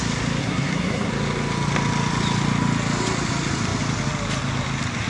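A tractor's diesel engine running steadily at a low, even speed.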